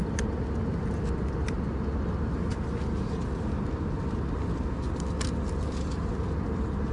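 Airliner cabin noise: the steady low rumble of jet engines and airflow in flight. A few faint plastic clicks come through as a plastic in-flight meal container is handled and its lid taken off.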